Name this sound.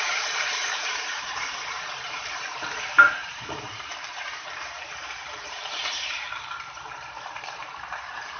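stir-frying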